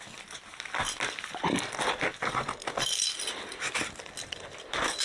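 A bunch of keys jangling and clinking in short, irregular clicks as one key is worked along the packing tape on a cardboard box to slit it open.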